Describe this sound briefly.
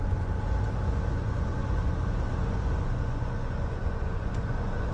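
Volvo semi truck on the road: steady low engine drone and road noise.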